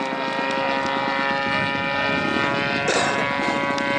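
The 26cc CRRC Pro petrol engine of a radio-controlled model plane running steadily in flight, an even propeller tone that holds its pitch. A single sharp click sounds about three seconds in.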